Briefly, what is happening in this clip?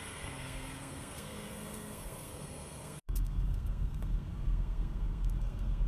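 A steady low motor hum with gusts of wind on the microphone.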